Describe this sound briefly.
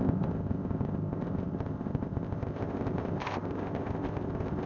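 Patrol car driven flat out at over 100 mph, heard from inside: a loud, steady roar of engine, wind and road.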